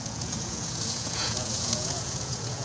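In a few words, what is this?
grilling meat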